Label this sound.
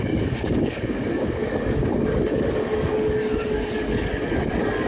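passenger train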